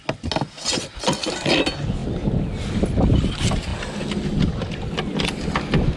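Several sharp knocks and clicks of things being handled on a fishing boat, bunched in the first two seconds with a few more later, over a steady low rumble.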